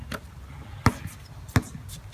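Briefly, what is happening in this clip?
Basketball bouncing on an outdoor hard court as it is dribbled.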